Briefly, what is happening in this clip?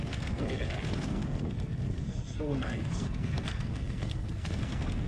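Wind buffeting the microphone of a camera mounted on a mountain bike in motion, a steady low rumble, with frequent clicks and rattles from the bike over a rough trail.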